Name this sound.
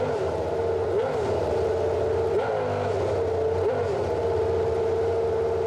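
race car engine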